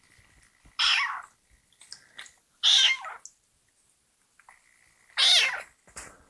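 Young kitten meowing three times, short high calls about two seconds apart.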